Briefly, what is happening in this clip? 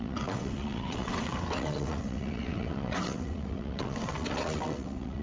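Fence-post pointing machine running with a steady low rumble, with repeated knocks and clatter as round wooden posts are handled and fed into it and cut to a point.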